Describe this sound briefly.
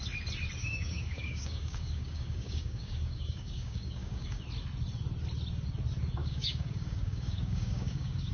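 Outdoor ambience.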